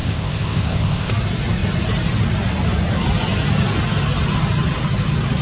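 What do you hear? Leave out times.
Steady outdoor background noise: a low rumble under a high, even hiss, with nothing sudden.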